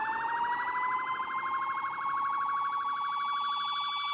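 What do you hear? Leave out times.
Fire engine siren approaching on a fast yelp that grows steadily louder.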